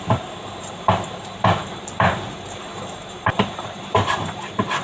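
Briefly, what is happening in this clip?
Wooden spatula tapping and pressing the sides of a slab of carrot halwa into a square on a metal plate: about a dozen light, sharp knocks at uneven intervals.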